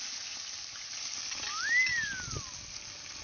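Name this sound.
frying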